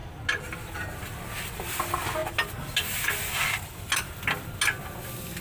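Hand tools and metal parts clinking and clicking against the underside of a vehicle's transmission in sharp, irregularly spaced knocks, about ten of them.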